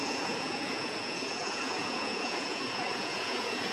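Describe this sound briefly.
Steady tropical-forest ambience.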